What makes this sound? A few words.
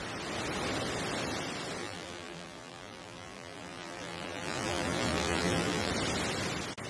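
ocean waves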